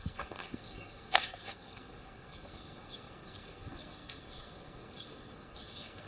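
Songbirds chirping outdoors, a string of short, high, falling notes repeating every half second or so. A single sharp click comes about a second in, with a few low thuds just before it.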